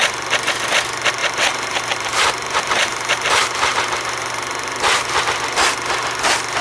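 A run of sharp, dry clicks and snaps at irregular intervals, about three a second, with a pause in the middle, over a faint steady low hum.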